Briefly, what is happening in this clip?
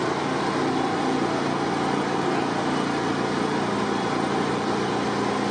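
Fire engines' motors running steadily under a dense, even rushing noise.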